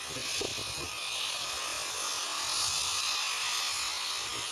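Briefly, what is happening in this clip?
de Havilland Canada DHC-3 Otter float plane's engine and propeller running with a steady drone as the plane slows on the water on its floats, with water spray hissing off the floats.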